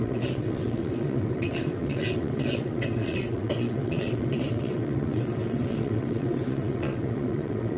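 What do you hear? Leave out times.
Metal spatula scraping and clinking irregularly against a black iron wok as chopped preserved mustard greens, garlic and ginger are stir-fried in oil, over a steady low background noise.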